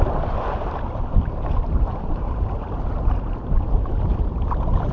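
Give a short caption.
Wind buffeting the microphone with shallow seawater lapping around it.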